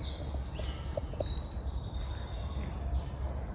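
Several woodland songbirds singing, many short high falling notes overlapping, over a steady low rumble.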